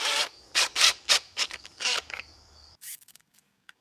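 Cordless drill driving a screw into a small orange plastic fitting in a string of short trigger bursts, about seven in the first two and a half seconds, followed by a few light clicks near the end.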